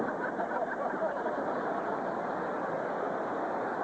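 A large live audience laughing and applauding, a steady crowd noise.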